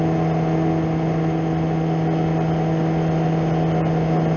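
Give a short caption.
Brushless electric motor and propeller of a BrotherHobby 3115 900kv-powered AR900 flying wing running at a steady cruise throttle: a constant, unchanging hum, heard from the plane's onboard camera.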